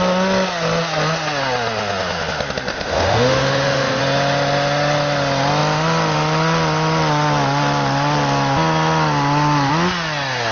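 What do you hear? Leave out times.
Two-stroke gas chainsaw being pull-started.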